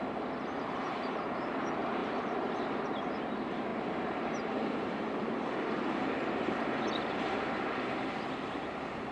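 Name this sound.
steam train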